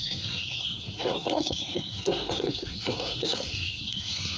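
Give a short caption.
Rustling and light clicks from hands handling and tying string around a rolled banana-stem sheath.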